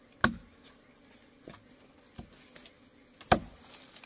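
Machete chopping into a tree trunk to open a wild bees' nest in its hollow: a few sharp, separate strikes, the two loudest about half a second in and about three and a half seconds in.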